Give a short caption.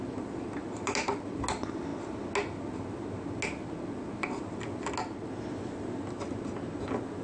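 Scattered light clicks and ticks of a hook and fingernails against the pegs of a plastic rubber-band loom as bands are lifted over.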